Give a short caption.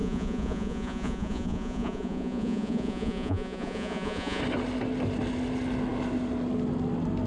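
CAT 308 excavator's diesel engine running at a steady working speed, a constant drone with a steady hum over it, broken by a few short knocks.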